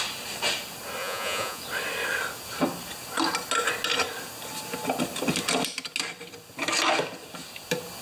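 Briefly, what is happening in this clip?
Irregular metal clicks, clinks and scraping as steel coil-spring thatcher tines are worked onto a mower blade with pliers.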